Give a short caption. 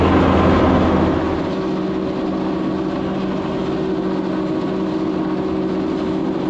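Swaraj 969 tractor running steadily on PTO, driving a four-row maize silage cutter.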